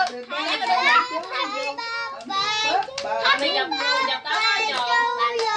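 Several young children's high voices calling out and singing together, with hand clapping.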